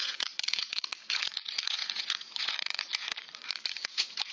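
Plastic-and-cardboard blister packaging of a toy wrestling figure being handled close to the microphone: a steady run of crinkling and crackling with many sharp little clicks.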